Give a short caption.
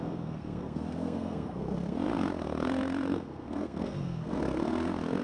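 Motocross dirt bike's engine heard onboard, revving up and dropping again and again as the rider accelerates, shifts and backs off round the track, with rushing noise over the microphone.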